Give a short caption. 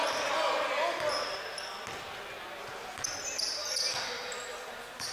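Live basketball game in a gymnasium: players' and spectators' voices calling out, with a basketball bouncing on the hardwood court and short sharp knocks, all echoing in the large hall.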